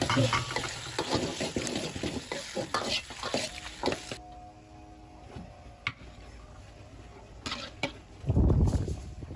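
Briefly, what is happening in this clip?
Shrimp sizzling in ketchup sauce in a wok while a metal ladle stirs and scrapes against the pan.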